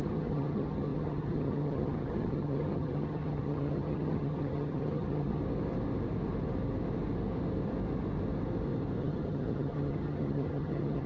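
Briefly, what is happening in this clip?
Jet airliner cabin noise in cruise flight, heard from inside the cabin: a steady low rumble of the engines and rushing air, with a faint constant hum tone above it.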